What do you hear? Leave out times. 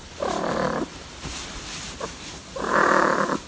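Domestic cat purring close up.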